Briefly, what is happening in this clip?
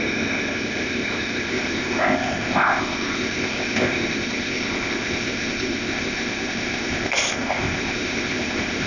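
A steady electrical hum made of several held tones, broken by a few sharp clicks.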